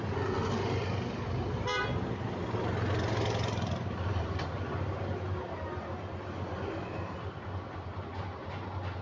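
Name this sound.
traffic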